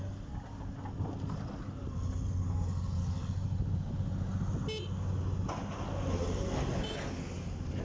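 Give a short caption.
Vehicle engine running steadily as it drives over a rough, muddy road.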